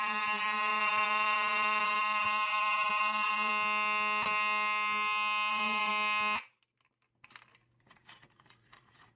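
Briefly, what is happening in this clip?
1997 Simplex 4903-9219 rectangular fire alarm horn sounding one continuous, steady, buzzy tone, set off by a pulled Simplex T-bar pull station.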